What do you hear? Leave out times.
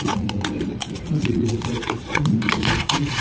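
A foil wet-wipe sachet being torn open and worked in the fingers.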